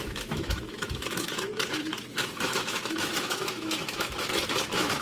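Pancake batter sizzling in a hot frying pan: a steady, dense crackle of small ticks.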